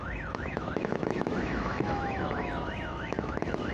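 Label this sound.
car alarm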